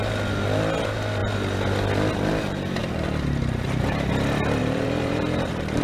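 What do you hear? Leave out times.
Small engine of a children's ATV running under load, its pitch rising and falling again and again as the throttle is opened and eased off over a rough trail.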